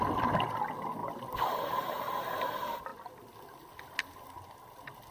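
Underwater ambience picked up by a diver's camera: a steady wash of water noise with scattered clicks, and a gush of scuba exhalation bubbles for about a second and a half, starting about one and a half seconds in.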